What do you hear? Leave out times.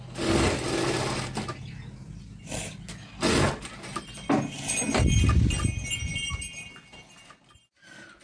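ZOJE industrial single-needle lockstitch sewing machine stitching fabric in short runs, starting and stopping with pauses between.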